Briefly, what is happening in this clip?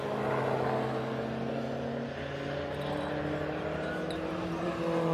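Race car engines at speed as several cars pass one after another, the engine notes rising and falling in pitch and overlapping.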